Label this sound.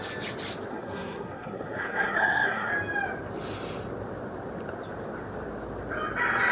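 rooster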